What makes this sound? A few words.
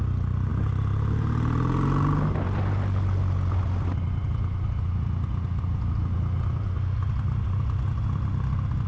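motorcycle engine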